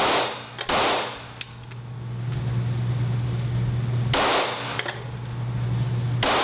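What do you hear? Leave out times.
A 9mm semi-automatic pistol fired at an indoor range, the shots echoing off the range walls.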